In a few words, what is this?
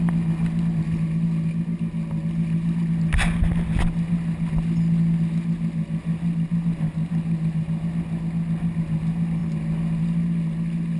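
jet ski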